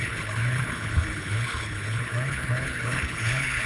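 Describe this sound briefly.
2014 Ski-Doo Summit X snowmobile's two-stroke engine running under way, its note rising and falling over and over as the throttle is worked, with wind noise over it.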